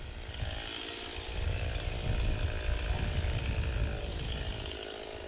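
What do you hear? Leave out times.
A chainsaw running steadily without revving up, over an uneven low rumble.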